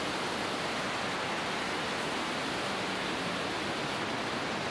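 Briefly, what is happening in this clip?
Wind rushing over the microphone of a moving motorcycle, a steady noise that all but buries the engine.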